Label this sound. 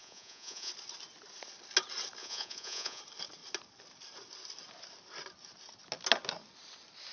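bee smoker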